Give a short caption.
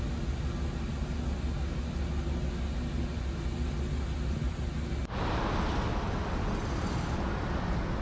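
Steady low drone of the ferry's engines and machinery with a constant hum.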